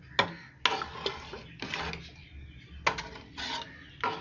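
A spoon stirring thick cooked lentil dal in a cooking pot, scraping and knocking against the pot's sides and bottom in several irregular strokes as garam masala is mixed in.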